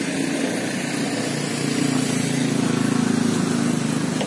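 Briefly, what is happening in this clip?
Road traffic at a railway level crossing: small motorcycle engines running and passing continuously, with no crossing alarm sounding.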